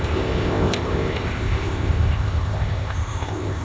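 Low rumble of background road traffic that eases after about two seconds, with one sharp click about a second in.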